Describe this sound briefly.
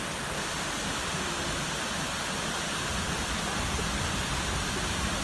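Shiraito Falls, many thin cascades pouring off a cliff into a rocky stream: a steady, even rush of falling water.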